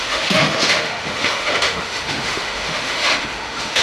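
Clatter and scraping of loose block-wall debris being moved by hand: a sharp knock about half a second in, scattered scrapes and small knocks, then two sharp knocks close together near the end.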